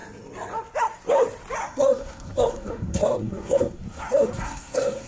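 Pit bull–type kennel dog barking over and over, about two barks a second.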